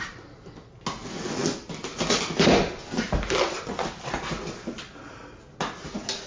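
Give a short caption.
A knife slitting packing tape along the seams of a cardboard box, in irregular scraping strokes, with the cardboard rustling and a few sharp knocks.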